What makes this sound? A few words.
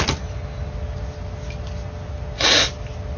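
handling noise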